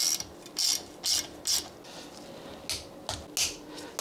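Hand ratchet turning a cylinder head nut on a motorcycle engine. It starts with four quick rasping runs of clicks in the first two seconds. From about three seconds in it gives sharp single clicks a fraction of a second apart as the swings shorten.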